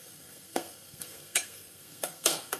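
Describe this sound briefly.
Steel spoon scraping and clinking irregularly against a metal pot while stirring curdled-milk solids (chhena) with sugar over a gas flame. Steady sizzling runs underneath.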